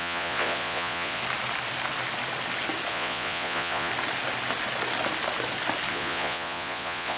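Flash-flood water rushing down a paved street with a steady hiss, and scattered sharp clicks of cobbles and rocks knocked along the road by the flow ("rocks popping down the road"), more of them near the end.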